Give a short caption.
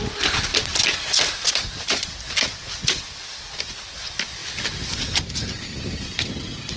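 Footsteps and hands tapping and scuffing on whitewashed masonry steps as a man climbs a steep outdoor staircase.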